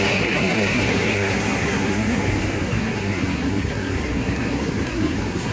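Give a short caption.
Steady machine hum from a stabled double-deck electric suburban train.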